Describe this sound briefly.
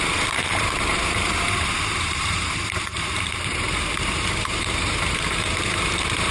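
Racing kart engine running at speed on a wet track.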